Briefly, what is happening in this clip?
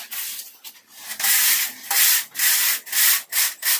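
Hand float and trowel scraping over wet sand-and-cement mortar while a floor screed is levelled and smoothed, in quick repeated back-and-forth strokes.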